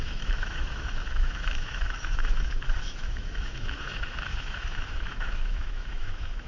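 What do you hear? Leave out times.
Skis running fast over groomed snow: a steady hiss and scrape of the ski bases and edges on the piste, with wind buffeting the camera microphone as a low rumble that swells and fades.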